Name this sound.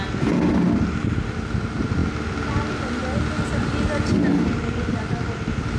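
voices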